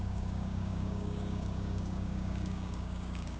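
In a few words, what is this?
boat motor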